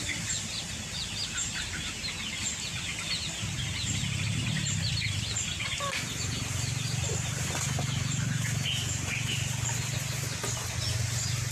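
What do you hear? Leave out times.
Domestic chickens clucking as they forage, with many short, high chirps scattered throughout.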